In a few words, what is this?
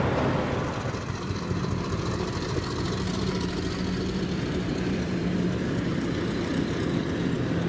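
diesel locomotive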